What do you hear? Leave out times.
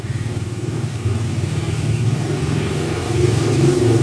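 Low engine rumble of a passing motor vehicle.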